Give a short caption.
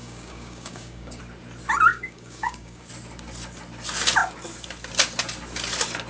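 Two-week-old puppies whimpering.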